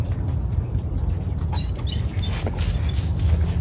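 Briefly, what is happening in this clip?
Crickets chirping in a continuous night chorus, a steady high-pitched trill, over a low rumble.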